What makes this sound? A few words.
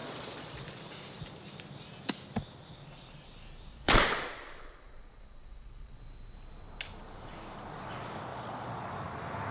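gunshot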